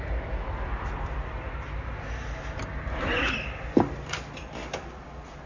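Low steady outdoor rumble, then a wooden front door is swung open with a brief scraping sweep and a sharp latch click about three and a half seconds in. After that the sound turns quieter, as of a room, with a few light clicks.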